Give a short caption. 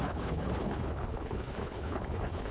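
Hurricane-force wind buffeting the microphone: a loud, steady rush of wind noise.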